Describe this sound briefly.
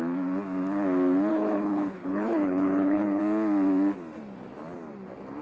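Kawasaki KX250F's four-stroke single-cylinder engine revving hard and dropping off again and again as the rider opens and shuts the throttle and shifts gears around a motocross track. The pitch climbs in loud stretches and falls away between them, heard up close from a camera on the front fender.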